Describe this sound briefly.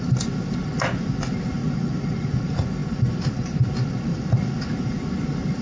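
Kitchen knife chopping fresh herbs on a wooden cutting board.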